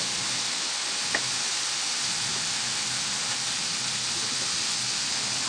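Strips of liver frying in a hot pan with oil, garlic and spices: a steady sizzle, with one small tick about a second in.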